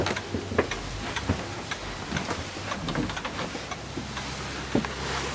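Irregular light clicks and knocks from a handheld camera being carried and handled while walking through a house, with a faint steady low hum coming in about four seconds in.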